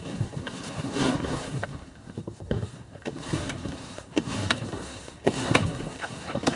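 Small outboard motor being pull-started from cold after long disuse: repeated pulls of the starter cord with knocks and rattles, and the engine catches right at the very end.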